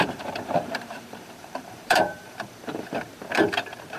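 Scattered plastic clicks and taps as an aftermarket car radio is pushed into the radio opening of a 2004 Chevy Silverado's dash. The loudest is a sharp click about two seconds in, with a smaller one about a second later.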